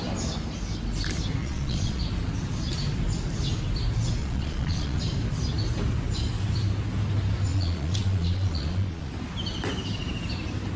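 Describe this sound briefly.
Outdoor birdsong over a steady low background hum. A flurry of short high chirps comes first.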